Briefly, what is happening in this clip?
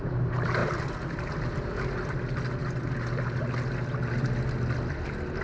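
Top-loading washing machine on its wash cycle: the wash motor hums steadily as the pulsator churns the water in the tub, with water swishing.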